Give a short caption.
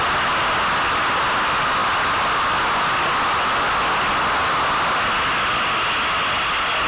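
Steady rushing noise from riding a Yamaha WR250 enduro motorcycle along a dirt road, with no distinct engine note standing out.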